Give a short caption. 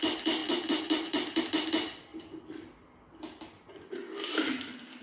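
Glass cocktail jar of shaken ice knocking and clinking against a metal kitchen sieve while the last of the foam is tipped through.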